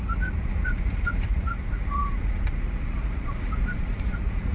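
Low steady rumble of a car moving slowly through truck traffic, heard from inside the cabin. Over it runs a string of short high chirps, two or three a second, varying slightly in pitch.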